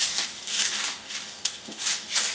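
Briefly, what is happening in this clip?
Pepper being shaken from a spice jar over a pan of tomato sauce.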